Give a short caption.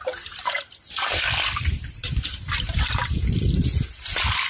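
Muddy water sloshing and splashing as a metal bowl scoops it out of a dug pit, in several uneven scoops with drips and small knocks.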